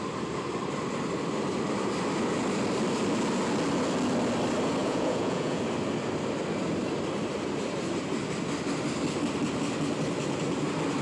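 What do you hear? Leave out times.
Freight train cars (tank cars, boxcars and covered hoppers) rolling past at speed: a steady, loud rumble and rattle of steel wheels on the rails, swelling and easing slightly as the cars go by.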